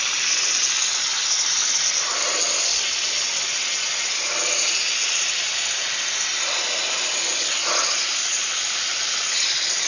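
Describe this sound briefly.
Harbor Freight air-powered engine cleaning gun spraying degreaser onto a bare small-block 350 engine block: a steady, loud hiss of compressed air and spray, with a few brief changes in tone as the wand moves.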